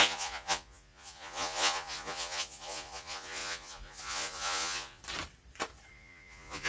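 Packaging rustling as a set of clip-in hair extensions is handled and unpacked, with bursts of rustling for about six seconds that give way to a few soft clicks and taps.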